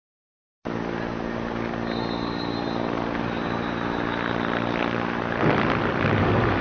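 Silent for about a second, then a helicopter's engine and rotor running steadily in an even hum. About five and a half seconds in it gives way abruptly to a louder, even rush of noise.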